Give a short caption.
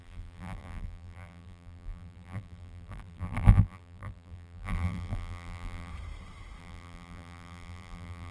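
A snowboard sliding over snow.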